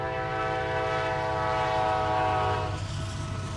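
Diesel freight locomotive's multi-chime air horn sounding one long blast for a road grade crossing, over the low rumble of the diesel engines. The full chord cuts off about three seconds in, leaving one lower note and the engine rumble.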